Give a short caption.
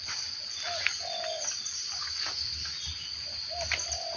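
Forest ambience.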